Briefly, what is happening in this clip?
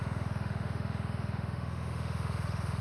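Cub Cadet riding lawn mower's engine running steadily while the mower drives off, growing gradually fainter as it pulls away.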